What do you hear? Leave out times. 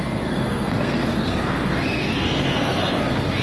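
Radio-controlled race cars' motors whining, the pitch rising and falling as they speed up and slow down around the track, over a steady rushing background noise.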